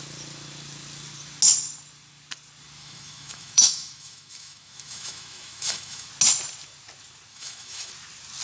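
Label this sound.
engine and stones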